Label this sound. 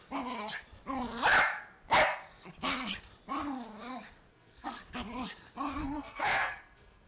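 dog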